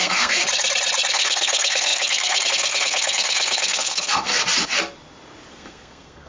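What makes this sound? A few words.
hand saw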